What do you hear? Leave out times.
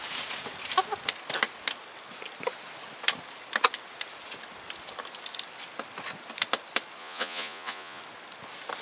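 Chickens clucking softly as they feed, with frequent sharp taps of beaks pecking food off a feeding tray.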